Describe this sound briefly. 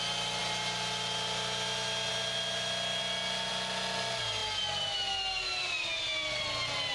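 BMW R90/6 air-cooled 898 cc flat-twin engine, freshly top-end overhauled, running at a steady speed on a chassis dynamometer with the rear wheel driving the roller.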